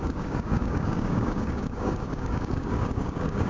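Wind rushing past a helmet-mounted microphone over the steady running and road noise of a Yamaha FJ-09 motorcycle cruising at about 65 km/h.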